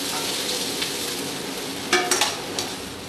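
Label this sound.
frying food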